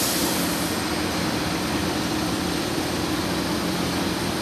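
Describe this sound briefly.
São Paulo Metro Line 1 train standing at the platform, its equipment giving a steady low hum, with several short hisses of air.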